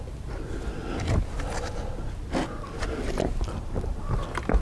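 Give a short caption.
A lava-rock lightweight concrete panel knocking and scraping against wooden 2x4 supports as it is set down, stood on and lifted off, with shoe scuffs on concrete. The knocks are scattered.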